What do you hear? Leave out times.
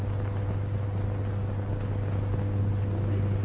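A low, sustained drone in the film's background score, swelling slowly louder, with a faint steady higher hum above it.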